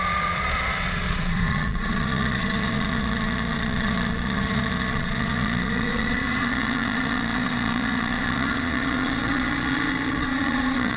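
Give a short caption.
Sportbike engine heard from a camera mounted on the bike while riding, with wind rushing over the microphone.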